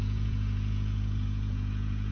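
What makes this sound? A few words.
motorcycle engine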